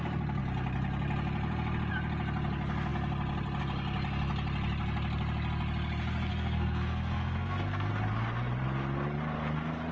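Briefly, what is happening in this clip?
The high-mileage engine of a 2000 Chevy single-cab pickup, its exhaust just bolted back on, running as the truck pulls away.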